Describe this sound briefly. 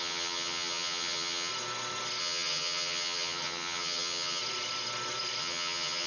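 Metal lathe spinning up.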